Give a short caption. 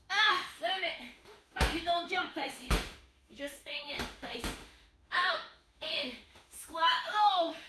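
A medicine ball slammed onto a rubber gym floor.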